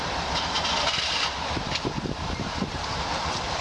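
Outdoor ambience under a steady, irregular low rumble of wind buffeting the camera microphone, with a few faint brief rustles.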